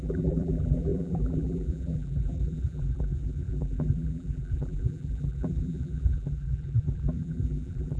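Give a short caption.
Underwater ambience: a steady low rumble of moving water with scattered faint clicks and ticks.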